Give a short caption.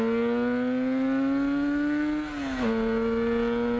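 Yamaha RD400's two-stroke twin accelerating up through the gears, its note climbing and dropping back at each of several upshifts before settling into a steady cruise.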